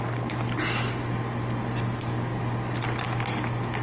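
A metal straw stirring iced coffee in a glass mason jar: scattered light clinks of the straw and ice cubes against the glass, over a steady low hum.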